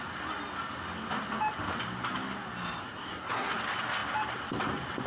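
Busy shop-counter ambience: a steady background din with scattered knocks and clatter of goods being handled, most of them in a cluster from about three and a half seconds in.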